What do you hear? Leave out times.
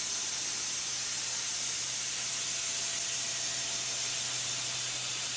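Horizontal band sawmill cutting through a log.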